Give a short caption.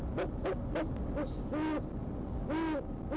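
Great horned owls hooting back and forth at the nest.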